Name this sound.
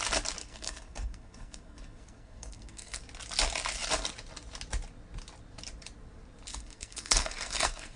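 card pack wrapper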